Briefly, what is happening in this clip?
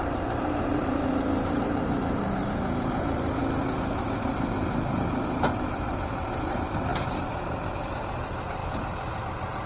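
A Dodge pickup truck's engine idles steadily with a few short knocks.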